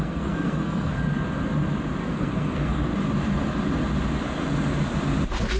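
Steady low rumble of a truck repair garage, the kind of sound a vehicle running somewhere in the shop makes, with a few sharp clicks or knocks near the end.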